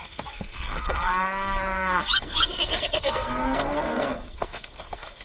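A cow mooing twice: one long drawn-out moo, then a second moo that falls in pitch. Two quick high rising chirps come between the moos.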